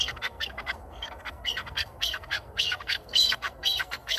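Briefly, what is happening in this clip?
Chukar partridges calling.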